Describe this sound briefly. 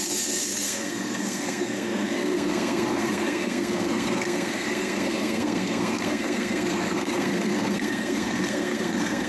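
Bajaj food processor's motor running steadily as it kneads wheat-flour dough in its bowl.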